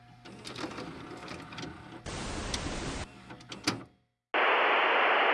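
A VHS cassette being pushed into a VCR: the loading mechanism hums and clicks, with a denser mechanical rush about two and a half seconds in and a sharp click just after. About four and a half seconds in, a loud, steady burst of TV static hiss begins.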